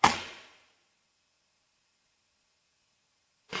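A single sharp computer mouse click about a quarter second in, fading quickly, then silence; a man's voice starts just before the end.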